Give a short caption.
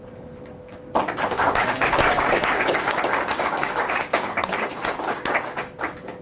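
A small group of people applauding.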